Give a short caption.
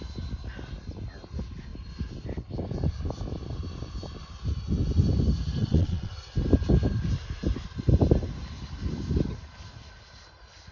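Twin electric ducted fans of a Freewing Me 262 RC jet whining steadily at low throttle.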